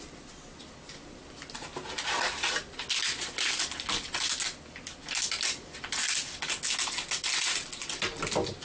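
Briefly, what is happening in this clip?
Plastic cello pack wrapper of trading cards crinkling and tearing as it is opened by gloved hands.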